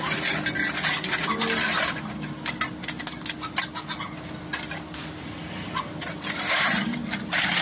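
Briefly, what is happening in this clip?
Envipco reverse vending machine taking in returned containers: an irregular run of clinks, knocks and rattles. A steady low machine hum runs underneath.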